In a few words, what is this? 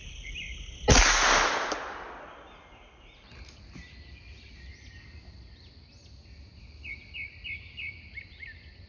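rifle shot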